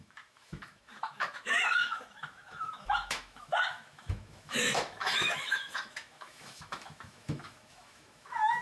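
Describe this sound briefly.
Two girls laughing hard in bursts with short pauses.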